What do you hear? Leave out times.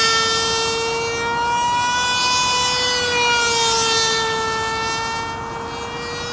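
Single electric motor and propeller of a Spirit 600 mini FPV flying wing, whining in flight.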